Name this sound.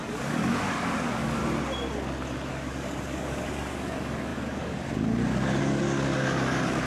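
car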